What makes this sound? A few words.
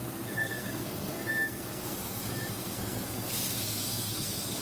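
carpet washing machine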